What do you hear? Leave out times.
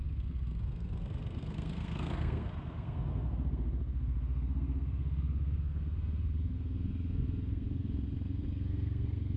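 Honda CBR500R's parallel-twin engine running while the motorcycle rides at street speed.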